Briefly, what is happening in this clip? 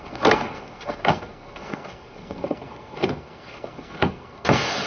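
Plastic inner fender splash shield being worked out of a pickup's wheel well: repeated sharp clicks and knocks of push clips popping and plastic liner flexing and knocking.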